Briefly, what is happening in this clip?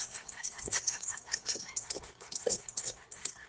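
G scale model train, a Climax locomotive and its string of freight cars, rolling past with a quick, uneven clicking and rattling of wheels over the track.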